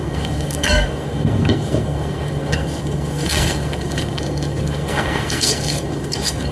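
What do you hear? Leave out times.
A spatula tapping and scraping against a glass mixing bowl in scattered clinks while stonecrop is tossed in its seasoning.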